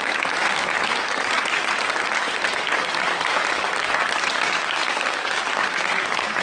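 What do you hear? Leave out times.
Concert audience applauding steadily at the close of a live solo violin piece.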